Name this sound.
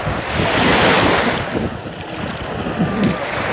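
sea waves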